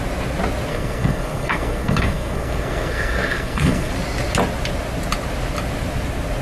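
Hand tools being handled on a workbench: about five light clicks and taps as pliers and other small tools are picked up and set down, spread over a few seconds.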